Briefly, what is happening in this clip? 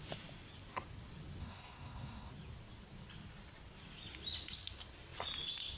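Steady high-pitched insect chorus, crickets or similar.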